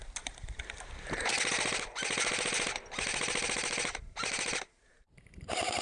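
Airsoft gun firing rapid full-auto bursts, about four in quick succession starting about one and a half seconds in, then another short burst near the end.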